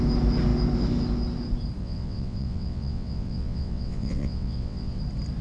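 Crickets chirping in a fast, steady pulse over a low background rumble, with a couple of faint ticks about two-thirds of the way through.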